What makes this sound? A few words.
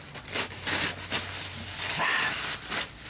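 crackling skin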